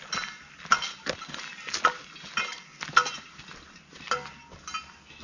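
Footsteps walking along a dirt forest trail, about two steps a second, each step with a short ringing clink of carried gear. The sound breaks off abruptly near the end.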